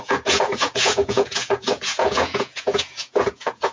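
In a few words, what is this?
spatula stirring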